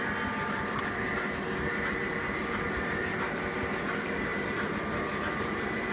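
Three-rail O-gauge model train running on its track layout: a steady whir of motor and wheels, with one sharp click about half a second in.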